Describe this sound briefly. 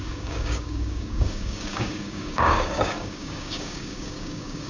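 Egg and spinach omelette sizzling softly in a frying pan. Scattered clicks and knocks of a spatula and the pan being handled come through it.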